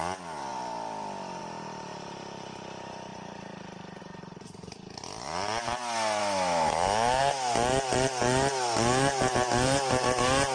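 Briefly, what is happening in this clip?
Stihl 070 two-stroke chainsaw ripping lengthwise through a log, the engine held at a steady pitch under load.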